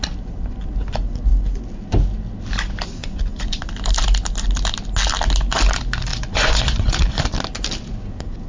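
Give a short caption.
Trading card pack wrapper crinkling and tearing as the cards are handled, with short clicks throughout.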